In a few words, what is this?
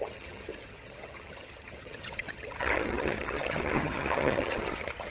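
water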